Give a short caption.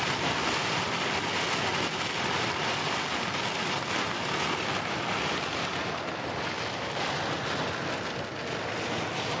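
Torrential rain falling heavily on a car's roof and windows, heard from inside the car, with strong wind: a loud, steady rush of rain.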